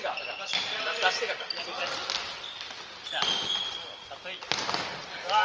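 Futsal played on a wooden gym floor: the ball kicked and bouncing in a few sharp knocks, sneakers squeaking, and players' voices calling out, loudest near the end.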